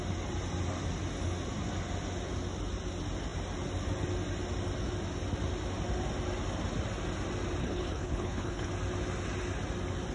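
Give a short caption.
Steady low drone of a log-loading crane's machinery running as its empty log grapple is raised and swung over the stacked logs.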